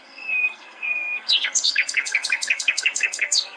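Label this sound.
nightingale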